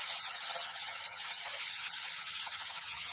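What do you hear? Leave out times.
Bacon rashers frying in a metal mess tin on a small gas canister stove: a steady sizzle that grows a little louder as more rashers go into the tin.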